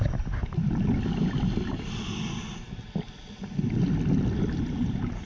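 Scuba diver breathing through a regulator underwater. The exhaled air bubbles out in two long bouts, one about half a second in and another around three and a half seconds in. Between them the regulator hisses on the inhale, about one and a half seconds in and again near the end.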